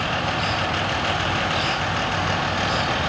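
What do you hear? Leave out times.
Soviet M62 diesel locomotive's two-stroke V12 diesel engine running with a steady, deep beat, growing gradually louder.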